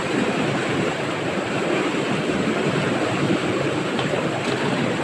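River water rushing steadily over rocks in a small cascade.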